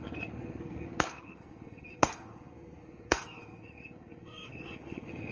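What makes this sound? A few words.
shotgun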